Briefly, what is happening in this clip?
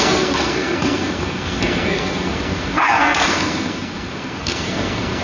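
Badminton rally in a reverberant sports hall.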